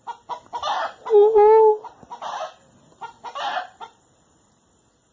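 Hen cackling: short harsh clucks with one longer drawn-out squawk about a second in. The clucks thin out and stop about three and a half seconds in.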